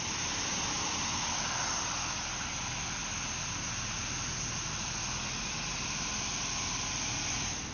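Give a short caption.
Washworld High Velocity touchless car wash gantry spraying high-pressure water onto a car, a loud, steady hiss over a low machine hum.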